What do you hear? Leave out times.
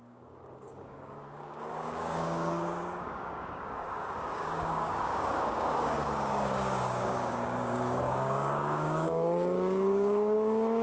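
Porsche 997.2 GT3 RS 3.8-litre flat-six with a custom straight-pipe exhaust, driving past and building in loudness.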